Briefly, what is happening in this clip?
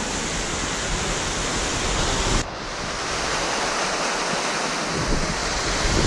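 Steady rush of flowing water.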